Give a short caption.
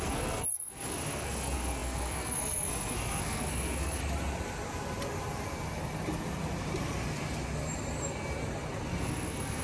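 City street traffic.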